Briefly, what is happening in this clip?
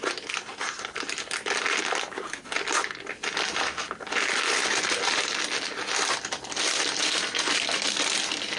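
Packaging being handled.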